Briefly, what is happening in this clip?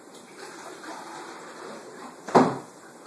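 Household handling noises.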